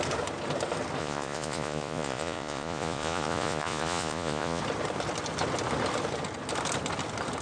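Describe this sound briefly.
Road noise inside a Toyota Tundra pickup's cab driving on dirt and gravel roads: the tyres on the gravel and the engine make a steady noise.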